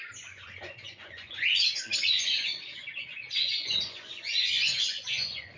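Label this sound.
budgerigar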